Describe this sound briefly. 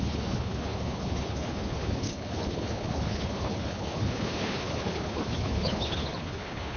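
Outdoor nature ambience.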